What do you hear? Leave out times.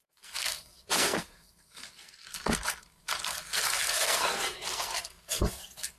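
Rustling and crinkling of cotton fabric being folded and handled, with the plastic packaging on the floor. A few sharp knocks come through.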